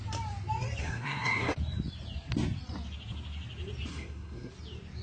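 A rooster crows once about half a second in, followed by a single sharp knock a little later, with a small bird's fast high trill after it.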